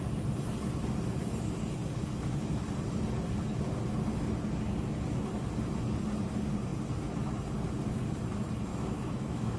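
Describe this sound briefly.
Steady running noise of an SBB Re 420 electric locomotive, heard from inside its driver's cab while the train is under way: a constant low rumble and hum with no distinct wheel clicks.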